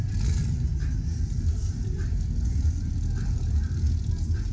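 A car engine running with a steady, loud low rumble, with faint voices behind it.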